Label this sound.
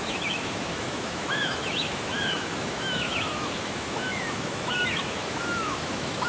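bird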